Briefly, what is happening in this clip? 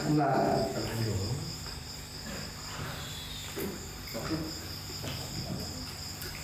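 Crickets chirping in a steady high trill.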